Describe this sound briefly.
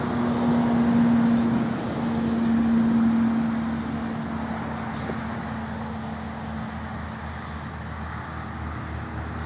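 Vehicle engine and road traffic noise, a steady hum with low droning tones.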